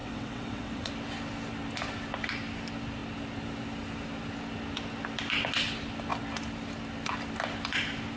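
A small wooden spoon clicking, tapping and scraping against a plastic container and a plate as mashed avocado is scooped and spread onto toast: scattered light clicks, bunched in two clusters, the loudest in the middle and near the end, over a faint steady low hum.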